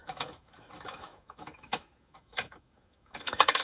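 Light clicks and taps of craft tools being handled on a table, with a quick cluster of sharp clicks just before the end.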